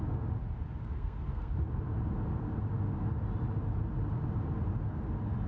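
Steady low rumble of road and engine noise inside the cabin of an Acura car cruising at highway speed.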